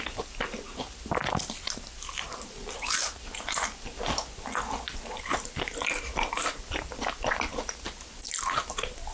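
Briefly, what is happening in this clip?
Close-up eating of Portuguese egg tarts: repeated bites into the flaky puff-pastry shell and chewing, a steady run of small crisp crunches and crackles.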